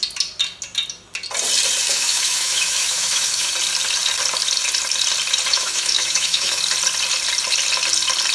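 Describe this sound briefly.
Vegetable oil in an aluminium pot crackling and popping irregularly as it heats.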